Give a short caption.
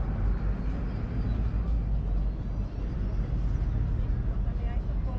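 Outdoor pedestrian-area ambience: voices of passers-by talking over a steady low rumble.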